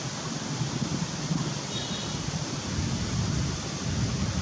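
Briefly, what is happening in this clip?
Wind buffeting the microphone: a steady rushing hiss with a low, fluttering rumble.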